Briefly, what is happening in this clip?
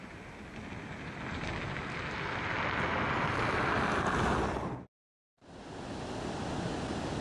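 Steady rushing of a mountain river.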